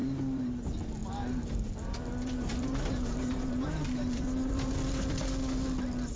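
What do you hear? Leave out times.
Rally car engine revving hard through the gears on a gravel stage, heard from inside the cabin. The pitch climbs and drops back at each gear change, over a constant rumble of tyres on gravel and sharp clicks of stones striking the car.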